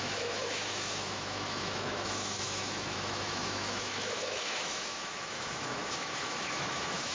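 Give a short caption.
Ohlson vertical form-fill-seal bagger with a multi-head weigher running, bagging rice.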